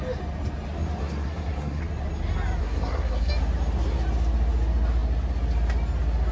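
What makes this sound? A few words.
ferry engine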